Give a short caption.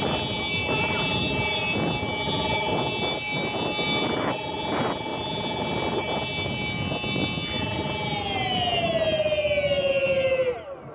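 Ola S1 Pro electric scooter accelerating hard in Hyper mode.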